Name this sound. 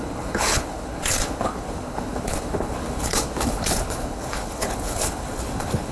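plastic wrap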